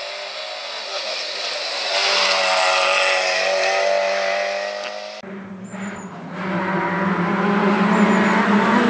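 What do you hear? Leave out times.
Rally car engines at full throttle, two cars one after the other.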